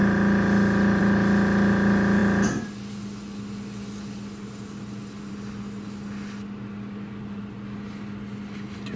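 Airbrush hissing as it sprays paint over a steadily humming air compressor. The compressor hum cuts off suddenly about two and a half seconds in, and the airbrush's air hiss fades out about six and a half seconds in.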